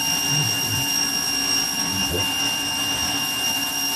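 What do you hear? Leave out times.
Ryobi electric pressure washer running continuously while its jet is sprayed onto concrete: a steady whine with several high tones over the hiss of the water.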